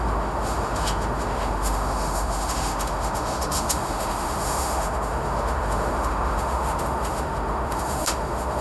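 Sanding belt being changed on a belt grinder: the abrasive belt rubbing and rustling as it is handled and threaded over the wheels, with scattered light clicks and one sharp click about eight seconds in.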